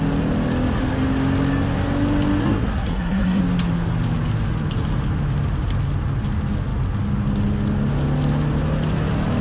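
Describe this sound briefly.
Infiniti G35's 3.5-litre V6, heard from inside the cabin on a hard lap. The revs climb and fall away again several times as the car accelerates and slows.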